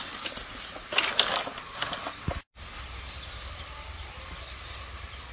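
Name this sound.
ambience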